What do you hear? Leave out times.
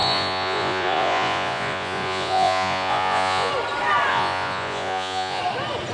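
Live sound of a basketball game in a gym: a ball bouncing on the hardwood floor and sneakers squeaking briefly several times, over a continuous babble of players and spectators talking and shouting, echoing in the large hall.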